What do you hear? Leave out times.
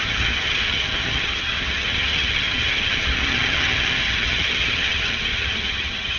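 Snowmobile engine running at speed, heard from the rider's seat.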